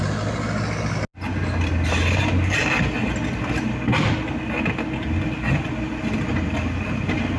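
Komatsu mini excavator's diesel engine running steadily as it travels on its tracks over a rough dirt road, with the engines of the dump trucks following it. The sound cuts out for a moment just over a second in, and a single sharp clank stands out about four seconds in.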